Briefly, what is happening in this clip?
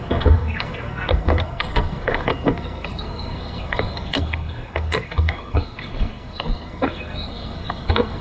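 Small socket ratchet clicking in short, irregular strokes as it tightens the nut on a car battery's positive terminal clamp, with a few low thuds between the clicks.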